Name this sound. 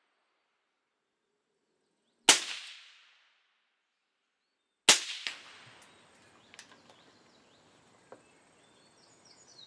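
suppressed rifle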